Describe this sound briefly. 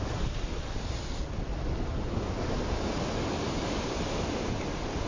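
Sea surf breaking and washing over shore rocks, with wind buffeting the microphone: a steady rushing noise.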